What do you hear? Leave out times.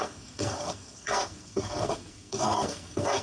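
A metal spatula scraping and knocking against a steel kadhai as eggs are stirred and scrambled into bhurji, with the eggs sizzling in the pan.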